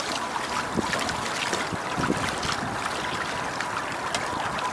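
Water washing along the hull of a small sailboat, a Beneteau First 20, under way: a steady rush of noise with scattered light knocks and clicks and a faint steady tone running through it.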